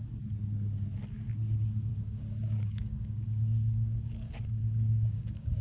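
Tiger licking at a watermelon, a few soft wet licks heard now and then, over a steady low hum that is louder than the licking.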